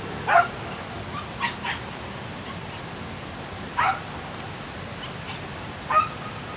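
Hunting dogs giving short, high yelps on a civet hunt, about seven scattered yelps, the loudest near the end.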